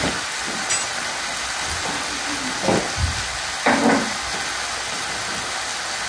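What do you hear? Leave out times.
Onions and minced meat sizzling steadily in a frying pan, with a few brief pops or clicks along the way.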